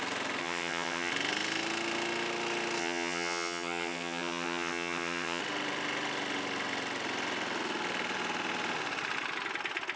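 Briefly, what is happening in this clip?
Briggs & Stratton vertical-pull-start engine on a Masport rear-roller lawnmower running steadily.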